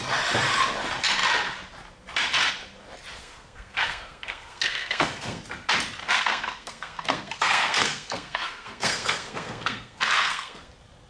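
Roofing slates and slate tools being worked and handled: an irregular run of short scraping and knocking sounds, roughly one a second, with a lull near the end.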